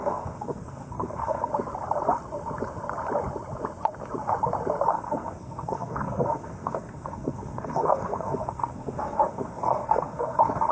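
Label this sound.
water lapping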